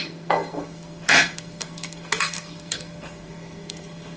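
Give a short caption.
An egg is cracked into a plastic blender jug, with knocks and clinks of the jug and a small glass being handled.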